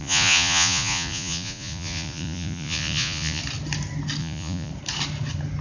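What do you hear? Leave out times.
Paper fast-food wrappers and a paper bag rustling and crinkling as they are handled, in irregular bursts, over a steady low hum.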